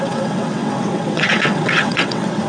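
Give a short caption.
A cat pawing and batting at a folded-paper frog toy on a box: clusters of short dry taps, scratches and paper rustles, coming in several bursts.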